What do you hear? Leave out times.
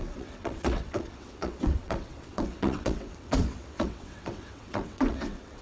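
Feet landing on a wooden deck during exercise.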